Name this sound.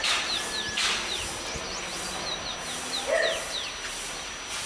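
dog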